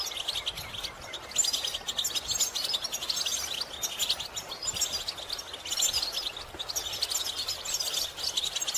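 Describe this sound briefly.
Songbirds chirping and twittering continuously in quick, high runs of notes over a steady background hiss.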